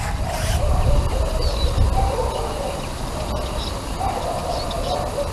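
Steady low rumble of wind on the microphone, with a few faint, short chirps from small birds.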